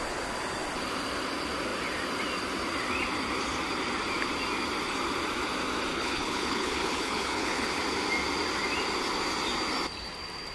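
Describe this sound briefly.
Steady rushing of water in a shallow rocky stream.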